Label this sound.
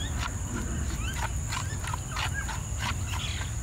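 spoon and pot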